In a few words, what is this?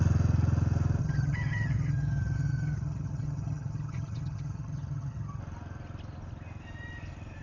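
vehicle engine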